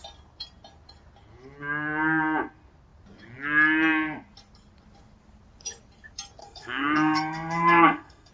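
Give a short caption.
Cattle mooing.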